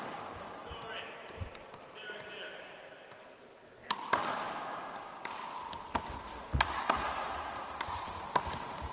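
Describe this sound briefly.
Big rubber handball slapped by hand and smacking off the wall and hardwood floor in a one-wall handball rally, each sharp hit echoing in the gym. A couple of hits come early.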